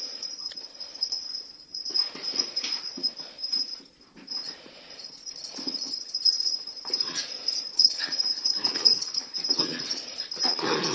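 Dogs at play: a thin, high-pitched whining that runs with short breaks, over snuffling and scuffling bursts that grow loudest in the last second or two.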